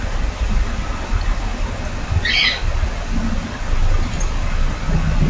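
Steady low background rumble, with one short high-pitched chirp about two and a half seconds in.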